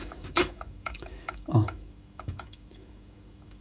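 Irregular sharp clicks and taps of small metal levers and parts as the washer mechanism of a 1978 Cadillac Eldorado's windshield wiper motor is worked by hand, the pawl being pushed toward the toothed wheel; the clicks come in the first two and a half seconds, then it goes nearly quiet.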